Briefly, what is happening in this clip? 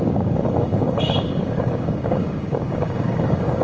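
Motorcycle riding along a road, heard from on the bike.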